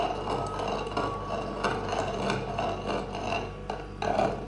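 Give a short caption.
Steel spoon stirring a white liquid in a terracotta bowl, scraping and clinking irregularly against the bowl's sides and bottom.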